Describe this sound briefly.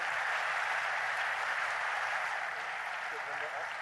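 Audience applauding, the clapping fading away gradually.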